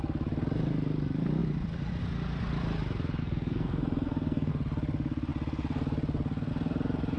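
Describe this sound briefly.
Trail motorcycle's engine running through the whole stretch, its pitch shifting up and down with the throttle.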